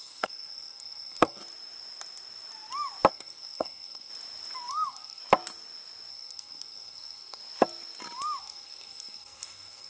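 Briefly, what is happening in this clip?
A cleaver chopping king oyster mushrooms on a wooden cutting board.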